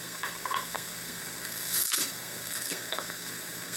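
Small clicks and taps of a screwdriver and fingers working the screws and circuit board on the underside of a hard drive, with one louder, brief clatter about two seconds in.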